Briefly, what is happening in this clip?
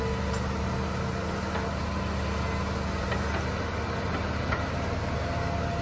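Heavy diesel engines of a Hitachi crawler excavator and a bulldozer running steadily while the excavator works its bucket in mud, the low rumble swelling briefly a few times. A few sharp metal clanks stand out.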